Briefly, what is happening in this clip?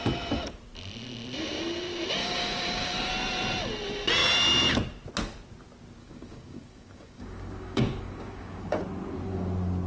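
Cordless drill-driver with a T30 Torx bit backing out screws: two runs of steady motor whine.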